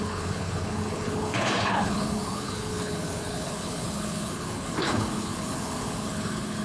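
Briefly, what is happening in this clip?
Hitachi Zaxis 200-1 hydraulic excavator digging soil: its diesel engine runs steadily under load, broken by about six sharp knocks from the bucket and its linkage, one of them a quick double.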